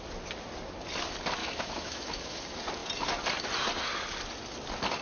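Crunching and rustling of footsteps on rough, dry ground as a heavy bicycle is pushed and carried over it, with irregular clicks and rattles throughout.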